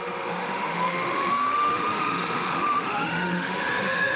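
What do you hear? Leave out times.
Electric stand mixer's motor running with its wire balloon whisk beating cake batter.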